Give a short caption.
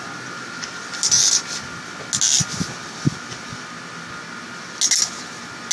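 A run of about half a dozen short scraping and rustling bursts as a brass saddle valve is tightened by hand onto a disposable e-cigarette to pierce its battery.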